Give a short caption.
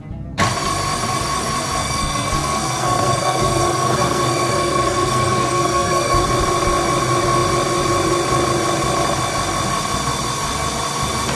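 Electric stand mixer motor driving a pasta-roller attachment.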